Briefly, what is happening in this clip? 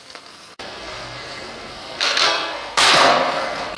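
Skateboard wheels rolling on concrete and asphalt, broken by repeated sharp clacks of the board popping, hitting ledges and landing.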